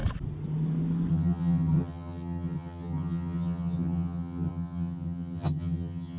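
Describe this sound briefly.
A golf driver striking a ball off the tee.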